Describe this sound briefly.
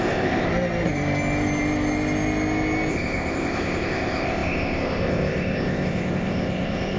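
BMW E46 M3 race car engine heard from inside the cockpit, climbing in pitch at full throttle and dropping back at each upshift.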